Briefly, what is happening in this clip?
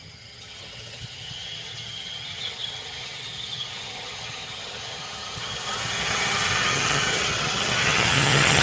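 Off-road 4x4 engine working under load on a muddy slope, with a loud hiss over its low hum.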